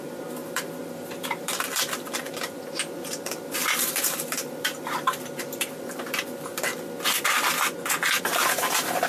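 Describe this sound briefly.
Plastic toiletry bottles and containers being picked up and set down in plastic bins and a basket: irregular clicks, knocks and short rustles.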